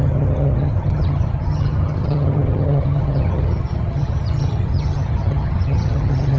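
Small birds chirping now and then over a steady low rumble of outdoor background noise.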